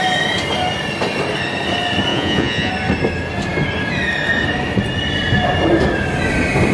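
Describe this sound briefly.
Passenger train's steel wheels squealing on the rails as the coach rolls slowly along a station platform. Several wavering high squeals overlap over a rumble with irregular knocks from the wheels.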